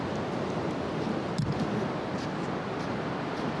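Steady rushing wash of small waves breaking and running up the sand at the waterline, with a single brief knock about one and a half seconds in.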